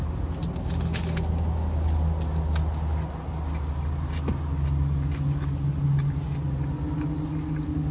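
A person chewing a large mouthful of bacon cheeseburger, with small wet mouth clicks and smacks throughout. A low hum runs underneath and grows more tonal in the second half.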